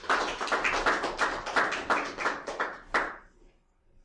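A small group of people clapping, a short round of applause that dies away about three and a half seconds in.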